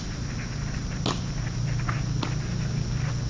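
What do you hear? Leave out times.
Volleyball being passed back and forth.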